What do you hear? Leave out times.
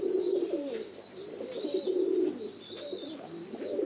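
A flock of domestic pigeons cooing over and over.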